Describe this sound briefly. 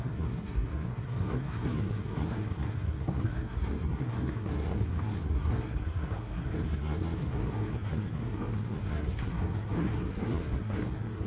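Freight train rolling past, a steady rumble of cars on the rails with some wheel clatter.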